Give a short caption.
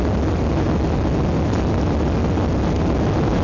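Loud, steady roar of an airliner's jet engines and airframe heard from inside the passenger cabin, a dense low rumble with no distinct tones.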